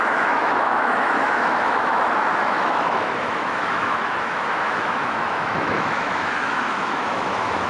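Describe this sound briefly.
Steady expressway traffic: tyre and engine noise of cars and trucks passing.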